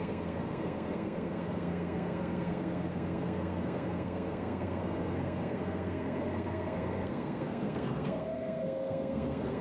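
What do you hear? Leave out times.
Inside a KiHa 200 diesel railcar under way: a steady diesel engine hum over wheels running on the rails.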